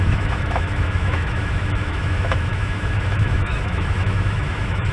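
A few faint clicks and taps of hands and a screwdriver working on a CRT television's plastic back cover, over a steady low background rumble.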